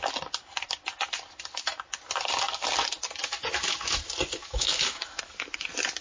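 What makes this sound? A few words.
plastic bag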